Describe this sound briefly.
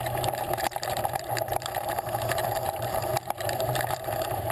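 Steady wind rush on an action camera's microphone while riding a bike down a dirt singletrack, with constant rattling and clicking from the trail chatter.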